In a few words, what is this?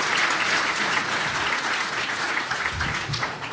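applause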